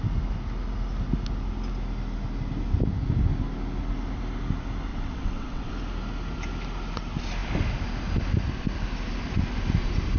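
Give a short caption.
A car engine idling steadily, with scattered soft low thumps and a few light clicks.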